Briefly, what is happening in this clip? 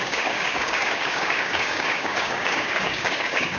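Audience applauding.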